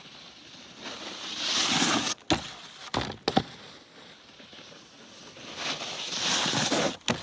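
Snowboards scraping over packed snow, swelling twice as two riders come in one after the other, each followed by sharp clacks as the board taps and slides on a metal flat bar.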